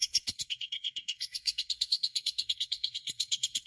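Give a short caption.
A lovebird giving its long 'ngekek' chatter.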